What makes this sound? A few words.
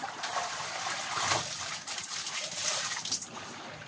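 water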